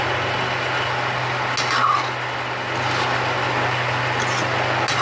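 Metal spoon scraping and knocking against a metal kadhai while stirring macaroni: a short ringing scrape about two seconds in and a sharp clink near the end. Under it runs a steady low hum.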